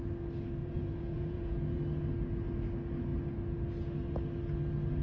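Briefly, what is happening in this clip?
Steady machinery hum heard from inside a tower crane cab: a constant droning tone over a low rumble.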